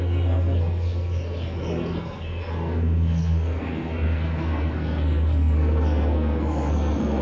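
Steady low rumble of road traffic running on a nearby road, with no single vehicle standing out.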